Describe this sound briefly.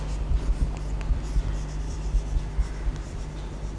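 Chalk writing on a blackboard: short, irregular scratches and taps of the chalk stick against the board, over a steady low hum.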